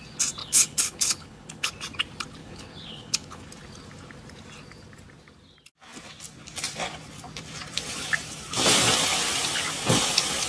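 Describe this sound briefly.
Sharp clicks and snaps of boiled prawn shells being cracked and peeled by hand.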